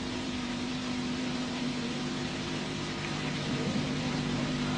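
Steady hiss with a low, even hum from an old recording's background noise during a pause in the recitation.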